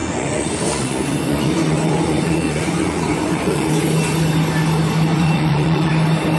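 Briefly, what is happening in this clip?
Toilet-tissue and kitchen-towel production line machinery running, a dense steady mechanical noise.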